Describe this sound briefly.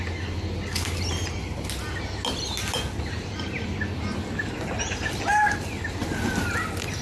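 Laughing kookaburra's bill striking the bowl as it snatches food pellets.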